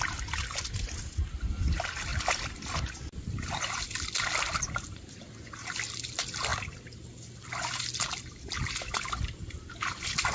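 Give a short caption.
Hands working in shallow, muddy paddy water: irregular sloshing, small splashes and trickling as the water is stirred and lifted.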